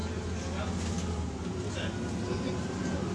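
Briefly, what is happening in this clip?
Volvo B6 LE bus's six-cylinder diesel engine heard from inside the passenger saloon as it drives.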